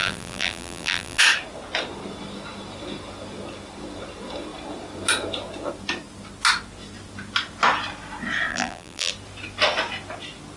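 A long-nosed utility lighter clicked again and again to light a solid fuel tablet: a series of sharp, irregularly spaced clicks, the loudest about a second in.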